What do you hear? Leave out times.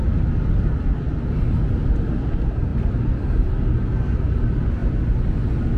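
Steady low rumble of outdoor noise with a fainter hiss above it, unbroken throughout.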